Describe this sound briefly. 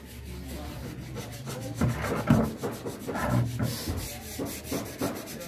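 A polish-soaked cloth rubbed by hand over wooden table surfaces, a continuous scratchy friction sound of short irregular strokes.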